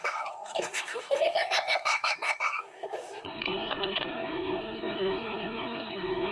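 A person laughing hard in repeated bursts for about three and a half seconds. Then comes an abrupt change to a steady hum with hiss, broken by a few sharp clicks.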